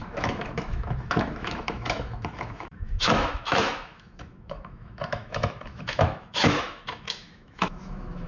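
Clicks and knocks of a plastic scooter fuel tank and its fittings being handled and fitted into the frame, with several louder short knocks.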